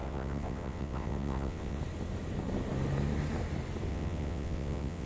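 Wind buffeting the microphone of a moving motorcycle, with the bike's engine running underneath.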